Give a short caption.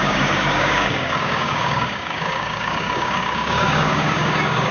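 JCB 3DX backhoe loader's diesel engine working steadily as its front bucket pushes into and lifts a load of earth.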